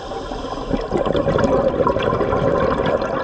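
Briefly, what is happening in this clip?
Scuba diver breathing through a regulator underwater.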